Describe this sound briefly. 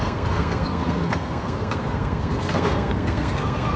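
Freight train rolling past: a steady rumble of cars on the rails, with scattered sharp wheel clicks.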